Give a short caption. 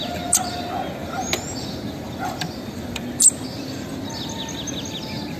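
Female bananaquit calling.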